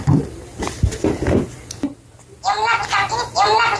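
A few faint knocks, then in the second half a high-pitched, squeaky voice in short bursts.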